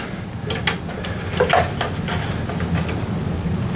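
A few light plastic clicks and taps as a stack of 35mm slides is dropped into a Kodak stack loader on a slide projector and pressed into place, the loudest about one and a half seconds in.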